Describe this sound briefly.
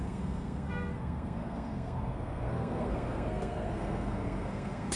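City street traffic: a steady rumble of passing cars and heavier vehicles.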